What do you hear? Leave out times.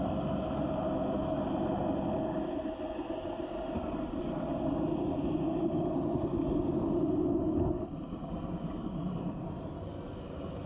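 Muffled underwater sound picked up by a submerged camera, with a steady engine drone from a boat's motor carried through the water.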